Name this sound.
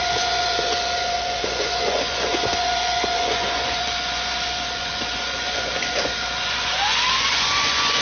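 vacuum cleaner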